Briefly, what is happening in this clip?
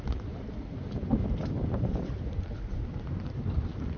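Cars passing on a wet city street in steady rain.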